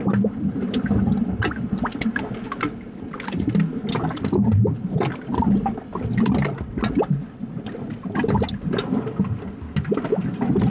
Sound effects > Natural elements and explosions
The sound reproduction of a boiling cauldron, created by recording waves hitting a cavity in the sea rocks. Recorded with a Zoom H1essential